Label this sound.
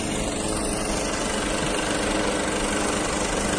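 leaf blower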